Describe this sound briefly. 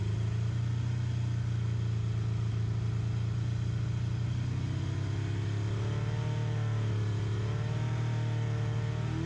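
Honda CB750 Four's air-cooled inline-four running through its exhaust, idling with throttle blips.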